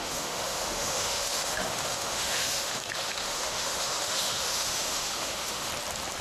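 Batter-coated chicken breast pieces deep-frying in hot oil: a steady sizzle with scattered small pops. The sizzle swells about half a second in and eases a little toward the end.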